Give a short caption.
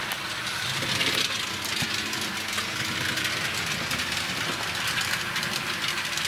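Model trains running on a layout.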